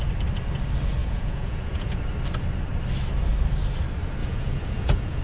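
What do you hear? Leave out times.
Dacia Sandero Stepway's 1.5 dCi four-cylinder turbodiesel idling steadily with a low rumble, heard from inside the cabin.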